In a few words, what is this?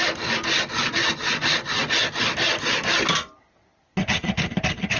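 rasp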